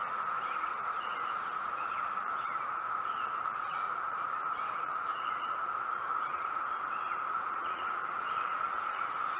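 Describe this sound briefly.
Chorus of 17-year periodical cicadas droning steadily at one pitch, with many short bird chirps scattered over it.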